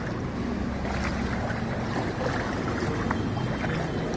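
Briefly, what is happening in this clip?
Wading through rainwater flooding a street.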